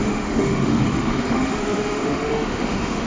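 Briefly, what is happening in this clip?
Alstom Citadis 405 tram pulling away.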